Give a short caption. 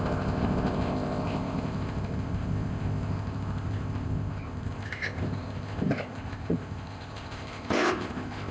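Wood-Mizer LT15 Wide bandsaw mill running steadily, its engine driving the band blade through a log.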